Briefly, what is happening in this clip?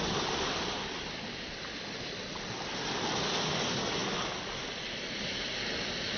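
Black Sea surf breaking and washing over a pebble-and-boulder beach: a continuous wash of water that swells louder several times as bigger waves come in.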